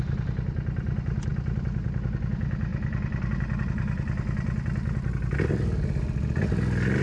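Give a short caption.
Can-Am ATV engine running as it rides through a flooded mud trail.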